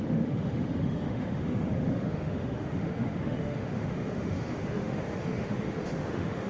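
Ocean surf breaking on a sandy beach: a steady low rumble of waves.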